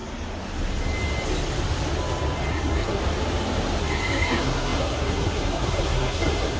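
Elevator car doors sliding open near the start, then the steady background rumble of the metro station coming in through the open doors, with a few faint short beeps.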